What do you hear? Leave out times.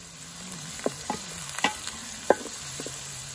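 Sliced onions sizzling as they fry in hot oil in a metal pot, with sharp knocks of a wooden spatula stirring them against the pot.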